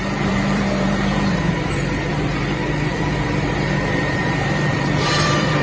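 Eight-spindle CNC wood milling machine running: a steady hum with a high, even spindle whine, and the hiss grows briefly about five seconds in.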